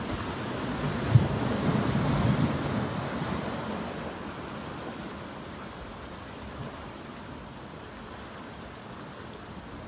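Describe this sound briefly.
Ocean surf washing among shoreline rocks.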